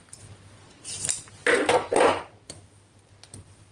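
Metal Allen keys clicking and scraping in their plastic holder as one is pulled out: three short scraping clatters about a second in, then a few light metallic ticks.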